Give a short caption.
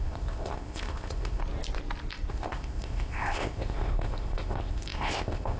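Close-miked mouth sounds of eating a snow mochi (xuemeiniang), a glutinous-rice dumpling: bites, chewing and lip smacks, heard as many small irregular clicks.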